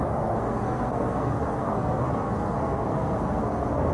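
Steady low outdoor background noise, a little louder near the end.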